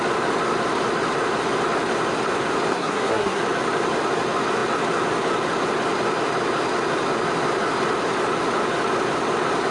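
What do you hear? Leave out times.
Diesel locomotive engine running steadily, a dense even rumble and hiss that does not change.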